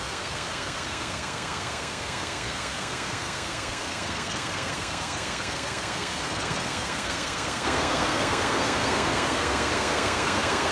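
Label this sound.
stream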